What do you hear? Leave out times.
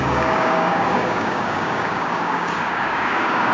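Road traffic on a city street.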